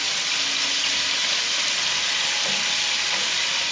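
Thick-sliced bacon pieces sizzling steadily as they fry in their own rendering fat in a pan.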